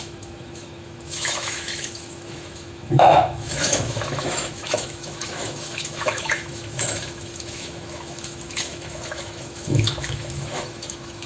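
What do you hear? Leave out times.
Wooden spoon scraping, stirring and knocking in a stainless steel pot, working a thick, wet flour-and-milk paste for béchamel, with wet squelching from the dough.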